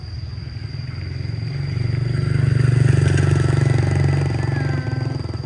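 A vehicle engine passing by, growing louder to a peak about halfway through and then fading away.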